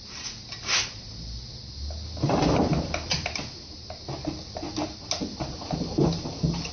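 Screwdriver prying between a Can-Am ATV engine case and its transmission housing: metal scraping and clicking with scattered knocks, and a louder scraping stretch about two and a half seconds in as the housing is worked apart.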